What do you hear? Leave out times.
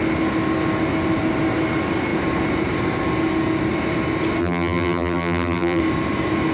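Steady factory machinery noise from a multi-layer veneer hot-press dryer at work: a continuous hum with a steady tone in it over a broad hiss.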